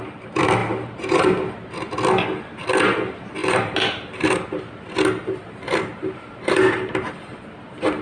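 Scissors cutting through folded cotton fabric: a steady run of about a dozen snips, one every half second or so.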